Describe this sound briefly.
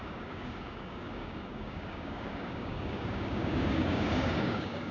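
A train running past on the line: a steady noise of wheels on rails with a faint high whine.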